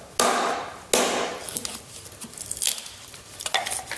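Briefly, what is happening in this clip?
A GRIP 1.25 lb fiberglass camping hatchet splitting thin strips of wood into slivers on a stump block.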